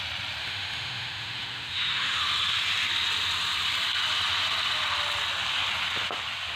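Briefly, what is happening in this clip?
Rempeyek batter with fried grasshoppers hitting hot oil in a wok and sizzling.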